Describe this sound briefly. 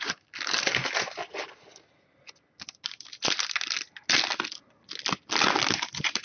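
Plastic wrapping and foil card-pack wrappers of a box of baseball cards being torn open and crinkled by hand, in irregular bursts with sharp crackles.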